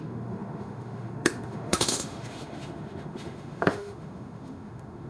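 Pliers and metal parts clinking against an aluminium intake manifold during hose work: a single sharp clink, then a quick rattle of several, then one more about two seconds later.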